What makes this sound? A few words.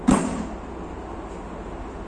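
furniture panel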